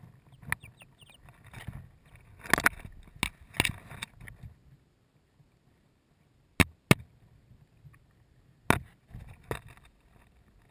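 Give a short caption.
Light Sussex chicks bumping and pecking at a camera in their brood box: irregular sharp taps, knocks and scrapes on the microphone, with a few faint chick peeps.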